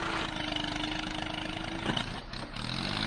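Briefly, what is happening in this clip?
Tractor engine running steadily.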